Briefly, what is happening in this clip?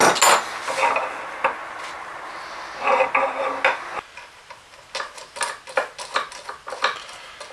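Metal parts and a steel wrench clinking and knocking while bolts on a cast-metal knife sharpener are tightened and its parts are handled.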